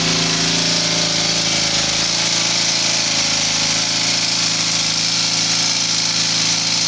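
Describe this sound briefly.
Small 3.5 hp single-cylinder lawnmower engine running steadily, driving a permanent magnet alternator.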